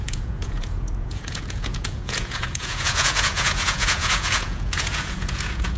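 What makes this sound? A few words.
heat sealer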